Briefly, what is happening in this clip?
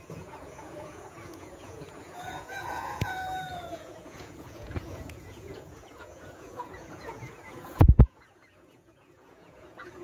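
Flock of 12-week-old layer pullets clucking.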